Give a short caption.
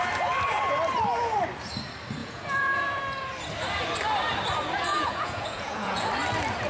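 A basketball bouncing on a hardwood gym floor during live play, with short squeaks from players' shoes, heard in the echo of a large gym.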